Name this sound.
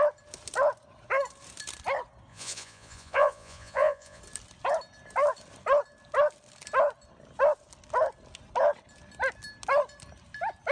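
dog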